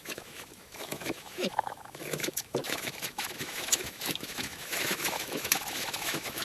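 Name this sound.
plastic bag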